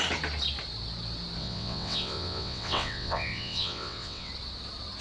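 Outdoor ambience: a steady high-pitched insect drone with a few short bird chirps, over a low steady hum. A few sharp knocks from handling cut in, the loudest just after the start.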